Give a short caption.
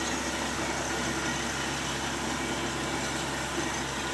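Borewell drilling rig running steadily: its engine and air compressor make a constant drone while compressed air blows a heavy flow of water up out of the bore around the drill pipe, splashing.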